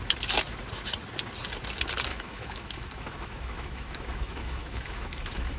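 Thin paper wrapper around a piece of food crinkling as it is handled, a run of small crackles, the loudest about half a second in.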